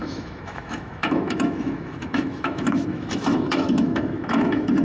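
Adjustable wrench clinking and scraping on the bolts of a rusty steel satellite-dish mount: a run of irregular metallic clicks and knocks, busier from about a second in.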